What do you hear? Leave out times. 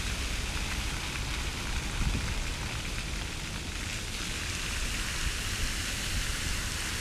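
Fountain jets splashing down steadily into the pool, a continuous hiss of falling water, with wind rumbling on the microphone.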